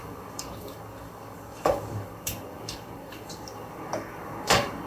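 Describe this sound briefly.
Wooden spoon serving stew from a steel pot onto a ceramic plate: a few light knocks and clicks at irregular intervals.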